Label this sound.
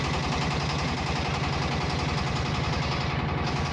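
engine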